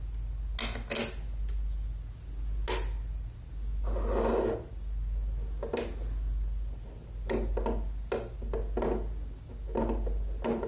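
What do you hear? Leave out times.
Magnetic rods and metal balls clicking together as pieces snap into place on a magnet construction, with irregular sharp clicks, some in quick clusters, and a few brief scraping slides of metal on metal.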